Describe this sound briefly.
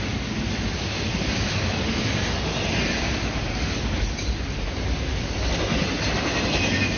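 Norfolk Southern double-stack intermodal freight cars rolling past: a steady, loud rumble of steel wheels on rail, with irregular wheel clicks and clacks.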